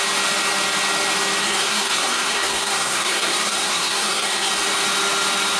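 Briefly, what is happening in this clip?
CNC router spindle running steadily while the machine mills a part: a constant whine over an even rushing noise, with no change in pitch or level.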